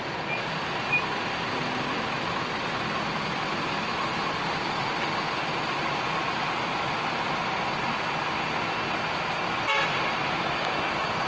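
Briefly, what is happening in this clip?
City street traffic noise: a steady rumble of engines and tyres.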